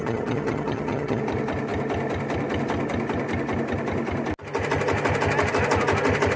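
Small boat's engine running steadily with a fast, even firing rhythm. It cuts out abruptly for an instant about four seconds in, then carries on slightly louder.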